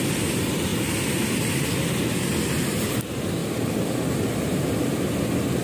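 Wind buffeting the camera's microphone: a steady, loud, low rumbling noise with a brief dip about three seconds in.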